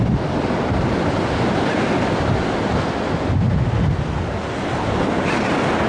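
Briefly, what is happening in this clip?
Sea surf breaking and washing against the rocky shore below a cliff, mixed with wind gusting on the microphone in low rumbles.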